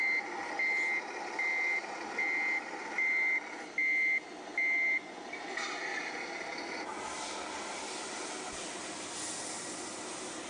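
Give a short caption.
Reversing beeper of a remote-controlled model truck.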